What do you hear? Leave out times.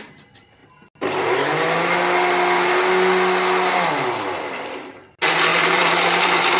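Electric countertop blender blending watermelon cubes into juice. After a few clicks as the lid is fitted.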